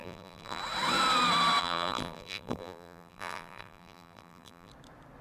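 Cordless drill driving a screw through a pocket hole into a plywood frame: the motor whines for about a second and a half, sagging slightly in pitch as the screw seats. Two sharp knocks follow, then a shorter burst from the drill about three and a half seconds in.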